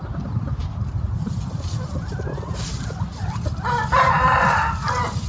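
Rooster crowing once: a single short crow of just over a second, starting about three and a half seconds in.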